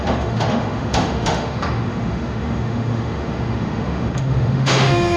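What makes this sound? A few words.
ratchet wrench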